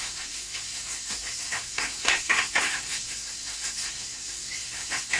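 A few light clicks and scrapes of a metal spoon in a plastic mixing bowl, about one and a half to two and a half seconds in, over a faint steady hum.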